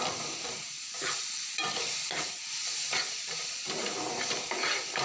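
A metal spoon scraping and knocking irregularly against a frying pan, stirring ripe papaya and semolina as they fry in hot oil, with a steady sizzle underneath.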